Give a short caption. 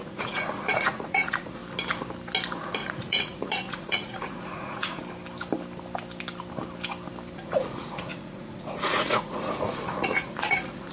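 A person quietly eating pasta: chewing and slurping, with small clicks and scrapes of a fork on a plate, over a low steady hum.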